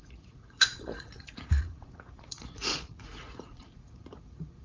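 Soft eating and drinking sounds: a sip through a straw from a glass of iced drink, a glass clink, and a dull thump a little under two seconds in as the glass is set on the table, then quiet chewing of fried potatoes.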